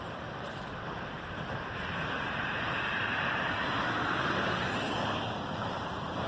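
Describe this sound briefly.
Autorack freight cars rolling past on the rails.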